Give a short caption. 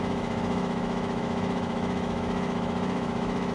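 Heavy diesel truck engine running steadily while driving, heard from inside the cab.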